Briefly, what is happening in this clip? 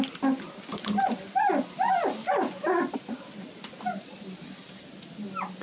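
Newborn Labrador puppies whimpering and squeaking in many short, quick, high cries. The cries come in two spells.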